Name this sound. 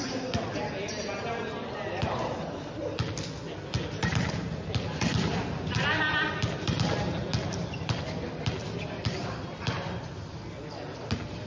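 ball bounce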